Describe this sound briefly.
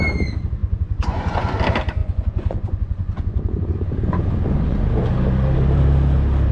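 Can-Am Defender HD7's single-cylinder engine running in four-low as the front steel plow pushes snow, its pitch rising and falling a few times.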